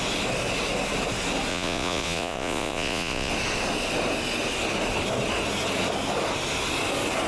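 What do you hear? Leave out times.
Pressure-washer lance at a self-service wash spraying a high-pressure water jet onto a motorcycle to blast off mud: a steady hiss with the pump's hum underneath.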